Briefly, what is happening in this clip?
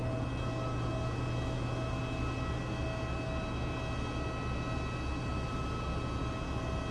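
Cabin noise inside an Airbus A320neo on the ground after landing: a steady engine and air-conditioning hum with several constant whining tones.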